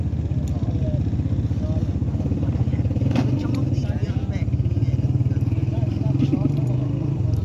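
A small engine running steadily with a fast, even pulse. There is a single sharp click about three seconds in.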